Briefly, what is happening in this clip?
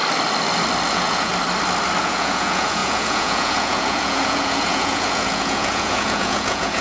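Diesel engine of a 1959 Menck M60 cable excavator running steadily while the machine works its clamshell grab.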